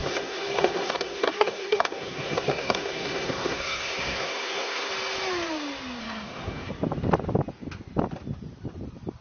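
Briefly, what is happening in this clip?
Vacuum cleaner running with a steady hum and rushing suction while a stiff paintbrush scrubs dirt loose inside a plastic air filter box, with many small scratches and clicks of grit going into the nozzle.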